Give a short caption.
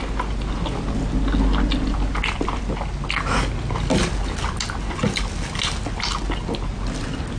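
A person eating braised octopus, chewing and biting, with many irregular sharp clicks of mouth and food sounds.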